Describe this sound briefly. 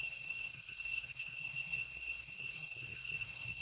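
Insects droning, most likely cicadas: one unbroken high-pitched whine with a fainter, higher overtone, over a low rumble.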